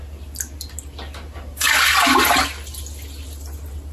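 Whey sloshing as a glass measuring cup is dipped into a stockpot of cut curds and whey to bail out the excess whey: one burst of splashing just under a second long, about two seconds in.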